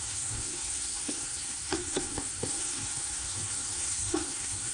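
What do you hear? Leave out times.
Onions and tomato paste sizzling in butter and oil in a pressure cooker while being stirred with a wooden spoon, which knocks against the pot a few times.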